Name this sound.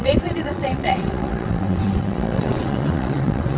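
spray can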